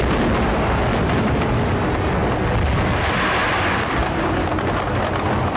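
Aerial firework shells bursting one after another, running together into a continuous rumble of booms. A brighter crackling spell comes about two and a half to three and a half seconds in.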